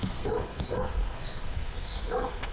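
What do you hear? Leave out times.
Walking outdoors with a steady low rumble on the microphone, scattered footsteps and faint bird calls.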